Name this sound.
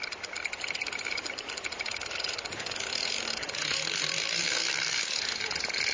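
fishing reel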